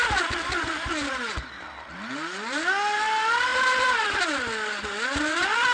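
Feilun FT011 RC racing boat's brushless electric motor whining. Its pitch falls steeply as the throttle is backed off about one and a half seconds in, then climbs again, dips once more and rises near the end. Short low knocks of water slapping the hull run beneath the whine.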